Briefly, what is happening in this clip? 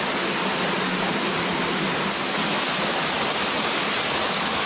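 Waterfall rushing steadily, a constant wash of falling water that shifts in level and tone a few times.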